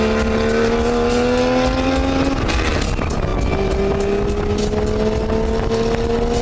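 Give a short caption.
A 2000 Toyota Camry Solara's engine heard from inside the cabin under hard acceleration.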